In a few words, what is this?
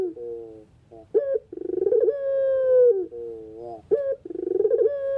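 dove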